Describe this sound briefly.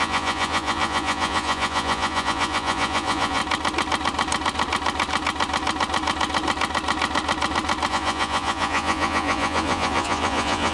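Landini hot-bulb (testacalda) tractor's single-cylinder two-stroke engine running with a steady, even beat, turning its belt pulley to drive a Bubba threshing machine by flat belt.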